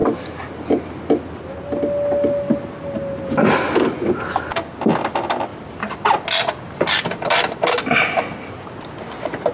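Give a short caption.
Socket ratchet clicking as it is worked back and forth on a spark plug. Bursts of clicks come in the first part.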